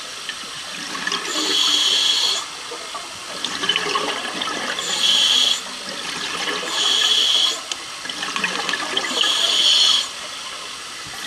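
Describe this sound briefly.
An underwater diver breathing through a regulator: a sharp hiss alternates with a bubbling rush.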